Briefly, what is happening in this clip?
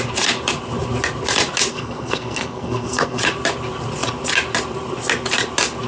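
Tarot deck being shuffled by hand, overhand style.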